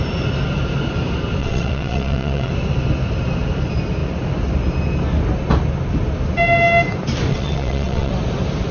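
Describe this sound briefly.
Hanshin 1000 series electric train heard from inside the car: steady rail running noise.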